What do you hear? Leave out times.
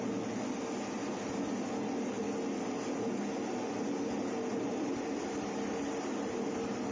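Electric mini maize sheller, driven by a 1.5 HP single-phase motor, running steadily at speed as corn cobs are fed through its rollers to strip the kernels.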